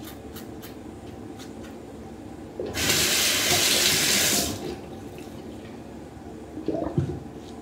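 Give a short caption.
Rockwell 6S safety razor with a Polsilver SI blade scraping through lathered stubble against the grain in many quiet, short strokes.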